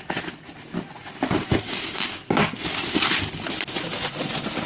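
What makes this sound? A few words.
plastic wrapping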